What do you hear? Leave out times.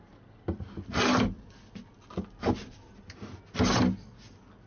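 About five quick hammer taps setting the iron blade of a wooden hand plane.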